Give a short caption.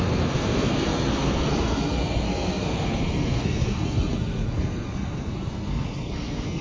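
Steady rushing of a muddy river in heavy flood, its flow swollen by heavy rains.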